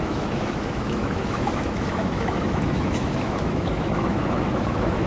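Steady rushing noise of harbour water and a small sailing yacht passing close by under engine, its sails furled.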